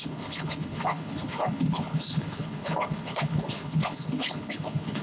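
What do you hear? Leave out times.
Pen scratching on paper as words are handwritten: a faint run of short, irregular strokes.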